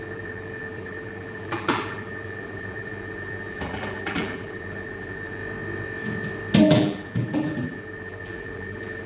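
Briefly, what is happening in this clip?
A steady hum with a high whine in it, from a running kitchen appliance, lasts throughout.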